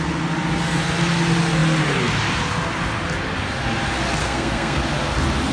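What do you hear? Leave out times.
A motor vehicle passing close by on the road.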